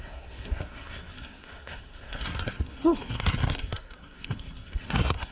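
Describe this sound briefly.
Wind rumble on the microphone with crackling and rustling of dry leaves, twigs and large leaves as someone pushes through undergrowth on foot.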